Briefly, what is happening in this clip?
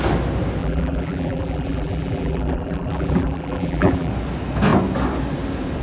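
Kobelco SK200 hydraulic excavators working in rocky sand: a steady diesel engine drone.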